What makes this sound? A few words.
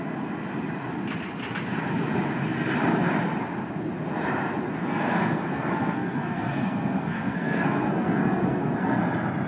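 jet airliner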